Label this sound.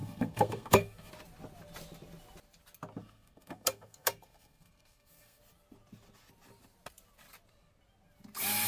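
cordless drill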